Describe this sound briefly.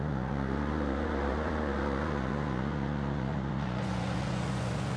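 Engine of a Miller Bobcat 250 engine-driven welder-generator running steadily while powering the welding, a continuous drone whose pitch shifts slightly now and then, with a steady hiss over it.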